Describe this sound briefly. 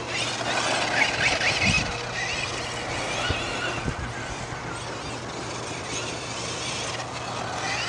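Electric Traxxas Slayer Pro RC truck driving on grass, its motor whining and wavering in pitch as it speeds up and slows, over a steady hiss.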